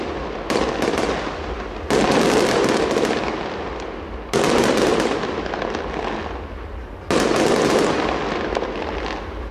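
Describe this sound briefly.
Fireworks display: a dense, continuous barrage of bangs and shell bursts. The noise dips briefly several times before a new loud volley starts sharply.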